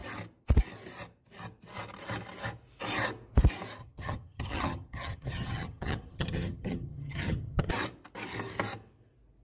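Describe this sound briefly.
Metal utensil scraping flaky frost off the inside of a freezer in quick, repeated strokes.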